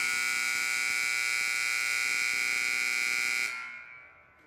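Gymnasium scoreboard buzzer sounding one long, loud, steady blast of nearly four seconds, then cutting off and ringing away in the hall's echo. It marks the end of the period.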